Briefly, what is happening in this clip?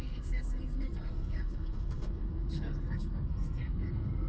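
Steady low engine and road rumble heard inside the cabin of a car being driven. The rumble is the loudest sound throughout, with a faint steady hum near its top.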